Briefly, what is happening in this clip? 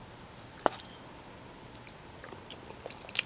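Close-up mouth sounds of a person chewing bowtie pasta in tomato sauce with spicy Italian sausage.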